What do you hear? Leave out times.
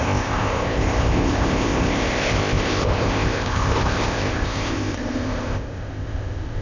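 Outdoor street ambience: wind rumbling on the phone's microphone under a steady hiss, with a faint steady hum.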